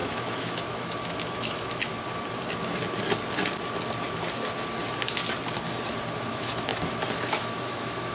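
Cardboard shipping box being handled and opened: a run of scratchy rustles and small clicks and taps.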